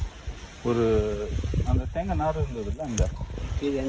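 A man speaking Tamil for about two seconds, starting about a second in, over a low rumble.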